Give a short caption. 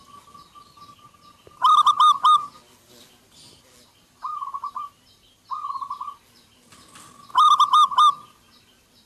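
Zebra doves cooing.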